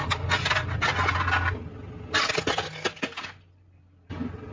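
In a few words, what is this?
crushed plastic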